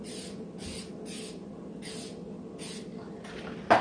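Aerosol can of spray adhesive misting the back of a stencil in about six short bursts of hiss. A sharp knock comes near the end.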